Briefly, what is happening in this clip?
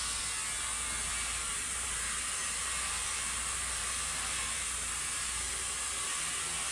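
Lowland tropical rainforest ambience.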